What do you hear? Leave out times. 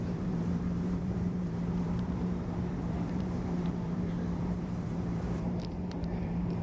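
Running sound of a JR 113 series electric train from inside the car: its MT54 traction motors and gears hum at a steady pitch over the wheel-and-rail rumble, at an even speed.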